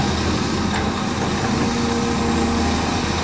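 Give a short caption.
Heavy diesel engines of construction machinery (an excavator and trucks) running.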